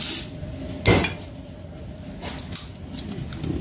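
A kitchen cleaver and garlic cloves handled on a wooden chopping block, in preparation for crushing the garlic: a brief papery rustle at the start, one sharp knock of the knife on the wood about a second in, and a few light clicks later.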